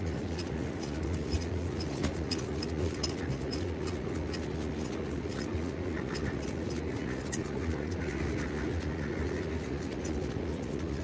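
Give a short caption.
A hand squishing and kneading minced mutton mixture in a stainless steel bowl, with many light clicks and taps against the metal. A steady low rumble runs underneath.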